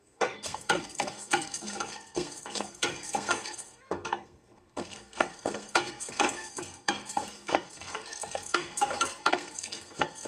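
Fried gram dal (roasted split chickpeas) being dry-roasted in a stainless steel pan, stirred with a wooden spatula: a dense clatter of hard little grains rattling and skittering on the steel, with spatula scrapes. The stirring pauses for about a second around three and a half seconds in, then carries on.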